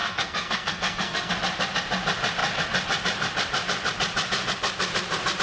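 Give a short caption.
Two R class 4-6-4 Hudson steam locomotives pass at speed, their exhausts beating rapidly and evenly.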